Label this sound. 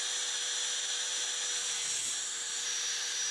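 angle grinder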